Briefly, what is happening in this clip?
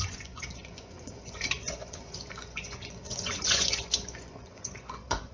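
Kitchen tap water running into the sink and splashing over a cast iron cornbread skillet as it is washed, coming and going in several rushes with small knocks of the pan in between.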